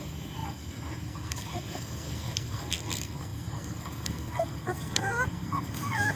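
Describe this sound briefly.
Puppies whimpering and yipping among clucking chickens.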